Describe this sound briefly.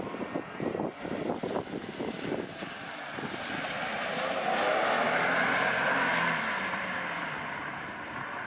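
A sports coupe's engine revving up and easing off as it slides around a wet skid pan, under a hiss of tyres on standing water.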